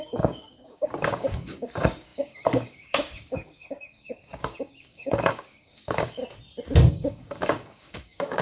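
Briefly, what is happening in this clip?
Chickens clucking, with a string of sharp knocks and thuds as oil palm fruit bunches are thrown into a steel dump-truck bed.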